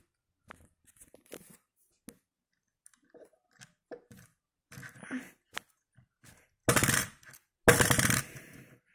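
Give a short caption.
Die-cast toy Alpine A110 being handled on a wooden tabletop: small scattered clicks and taps, its opening doors pressed shut.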